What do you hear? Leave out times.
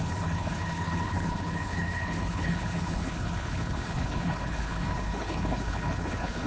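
Helicopter's turbine engine and rotor heard from inside the cabin: a steady, loud drone with a high turbine whine over it, as the helicopter sets down with the rotor still turning.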